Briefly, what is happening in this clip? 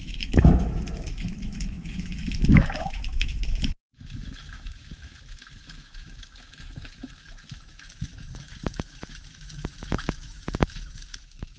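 Underwater sound picked up by a diving camera: water rushing and sloshing, with irregular knocks and thumps.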